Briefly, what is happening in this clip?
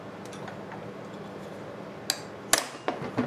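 Hammer striking a steel rod set in the pulley of a Briggs & Stratton NR6 engine: several sharp metallic blows at irregular intervals.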